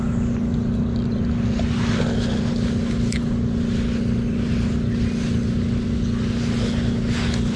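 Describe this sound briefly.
A steady motor hum at a constant pitch.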